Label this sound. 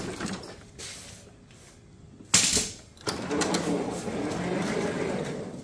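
engine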